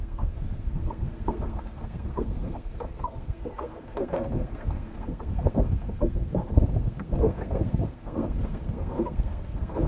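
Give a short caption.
Wind buffeting the microphone and small waves lapping against the hull of a drifting bass boat, an uneven low rumble with irregular gusts.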